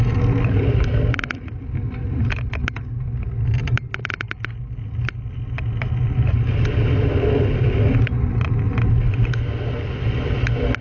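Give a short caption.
Bicycle riding on asphalt: a steady rush of wind and tyre noise, dotted with frequent small clicks and rattles.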